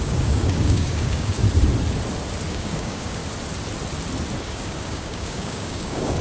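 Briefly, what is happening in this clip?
Steady rain hissing under rolling thunder.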